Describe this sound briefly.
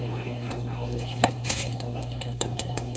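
Close-up chewing of cold cornstarch: irregular sharp crunches and clicks that come in clusters, over a steady low hum.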